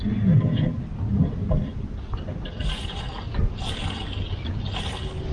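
Diesel fuel pouring from a fuel can's spout into a Kubota BX23S tractor's fuel tank, gurgling in swells about once a second.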